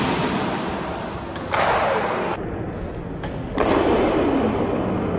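Badminton rackets striking the shuttlecock in a rally, sharp cracks about two seconds apart, each ringing out in the echo of a large sports hall.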